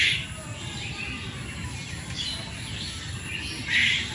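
Birds calling in the background: a short scratchy call at the start and another about four seconds in, with faint chirps between.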